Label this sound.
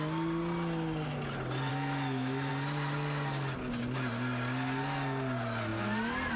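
race car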